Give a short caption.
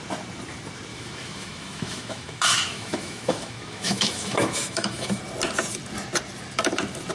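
Irregular small metallic clicks and knocks from hand tools and fingers working a car battery's terminal clamp.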